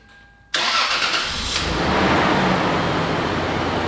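Toyota 4Runner's 5VZ-FE V6 engine starting up suddenly about a second in, then settling into a steady idle.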